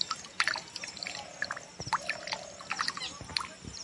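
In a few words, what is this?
dripping water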